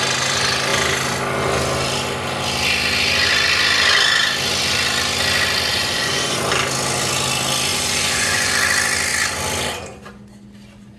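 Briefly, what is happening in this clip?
DeWalt scroll saw cutting a wooden puzzle: the steady rasp of the blade over the motor's hum.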